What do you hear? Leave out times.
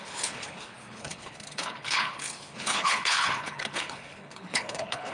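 Hands handling a power harness in flexible metal conduit and fitting it to a plastic power module in an office panel's base raceway.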